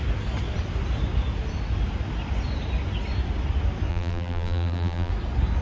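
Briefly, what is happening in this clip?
Steady rainy city-street ambience: an even hiss with a low rumble of traffic, and a few faint bird chirps.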